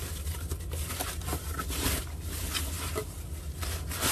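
Thin plastic packing wrap rustling as it is lifted and pulled off a guitar kit body by hand, louder near the end, over a steady low hum.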